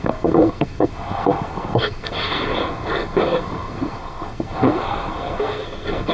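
Hands working inside a wet nylon-mesh collapsible fish trap, the netting rustling and giving irregular sharp clicks and crackles as the catch is picked out; the clicks come thickest in the first two seconds.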